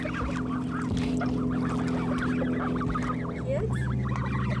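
A small flock of young Canada geese calling all together: many rapid, high-pitched, overlapping calls that thin out about three and a half seconds in.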